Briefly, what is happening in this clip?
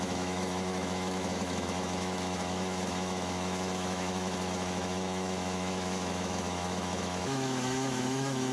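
RC airboat's four 90 mm electric ducted fans whining and spinning down with falling pitch, with two short throttle blips.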